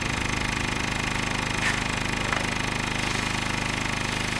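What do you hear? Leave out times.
A steady mechanical drone with a fast, even pulse, like an engine running, unchanging throughout.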